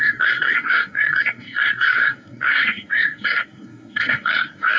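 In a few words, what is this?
toucan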